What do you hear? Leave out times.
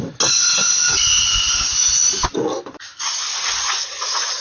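Cordless drill spinning a wire-brush wheel against an engine cylinder head, scrubbing off old gasket residue: a motor whine over a scratchy brushing noise.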